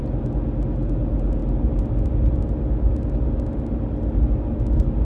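Steady low rumble of a car being driven, heard from inside the cabin: engine and tyre noise.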